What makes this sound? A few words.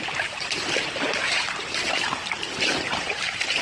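footsteps in water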